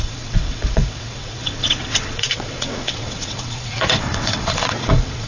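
Light scattered taps and clicks of a clear stamp being inked from a dye ink cube, then a sharp knock about four seconds in and a duller one about a second later as the hinged clear lid of a stamp positioning tool is brought down onto the card.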